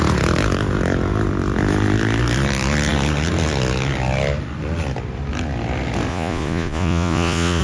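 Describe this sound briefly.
Motocross dirt bike engines racing, revving up and down again and again as the riders work the throttle through corners and gear changes.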